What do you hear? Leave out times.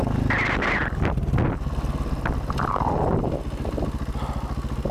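Dirt bike engine working hard up a loose sand track, its revs rising and falling with the throttle.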